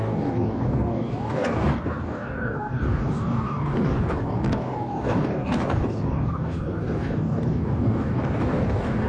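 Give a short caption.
Emergency-vehicle siren wailing: each cycle rises quickly.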